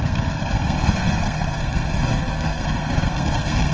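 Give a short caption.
Motorcycle riding at speed.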